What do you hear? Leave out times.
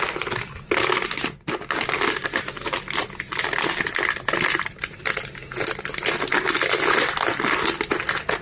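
Plastic ice-lolly wrapper being torn open and crinkled by hand.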